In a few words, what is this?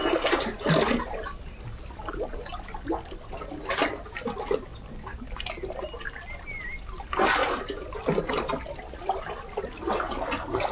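sea waves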